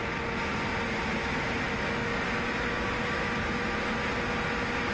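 Steady cockpit noise of a MiG-29 fighter in flight: an even hiss with a faint steady hum under it.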